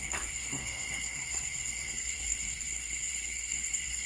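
Steady chirring of crickets in a high, unbroken chorus, with a few light clicks of a utensil against the wok in the first second and a half.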